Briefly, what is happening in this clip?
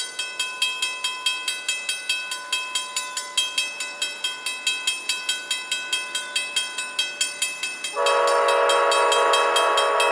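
A rapid, steady crossing-bell ringing.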